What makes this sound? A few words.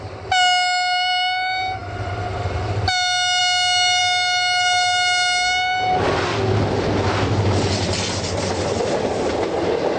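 train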